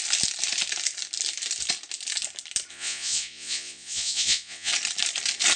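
Foil wrapper of a Panini Adrenalyn XL trading-card booster pack crinkling and crackling as it is handled and opened by hand, with many short sharp ticks through it.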